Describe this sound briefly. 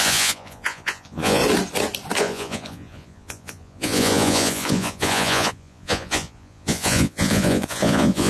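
Cardboard parcels being unboxed: packing tape torn off, cardboard flaps pulled open, and bubble wrap and plastic packaging crinkling. The noises come in long stretches with short pauses between them.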